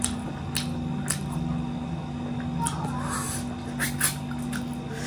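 A person eating fish curry and rice by hand: wet chewing, with sharp mouth clicks and lip smacks every half second or so, over a steady low hum.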